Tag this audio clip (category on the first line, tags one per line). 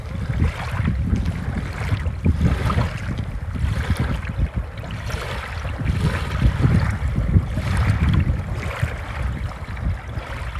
Sound effects > Natural elements and explosions
ambiance
ambient
field-recording
nature
pond
water
wind